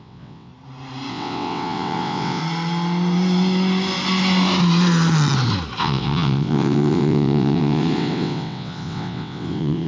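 A historic rally car's engine approaches at high revs and grows louder. About halfway through the revs fall sharply as the car slows into the bend. The engine then pulls away hard with the revs climbing again and a gear change near the end.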